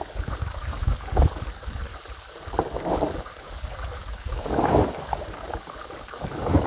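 Wind buffeting the microphone in low, uneven rumbling gusts.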